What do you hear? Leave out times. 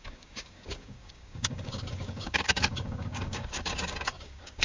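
Ratchet wrench working on the steering-column mounting bolts under the dash.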